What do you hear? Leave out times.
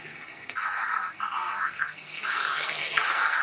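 Hornby TT:120 model train running round a tabletop track, a rough rasping run that comes in a string of short surges over a faint steady hum.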